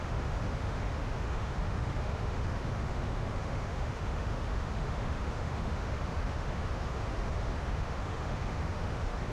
Artmaniskis, Lithuania, at ancient mound
newly discovered mound (the place where castle stood) at the Viesa river. windy day, drizzle.
Utenos apskritis, Lietuva, 2 February 2020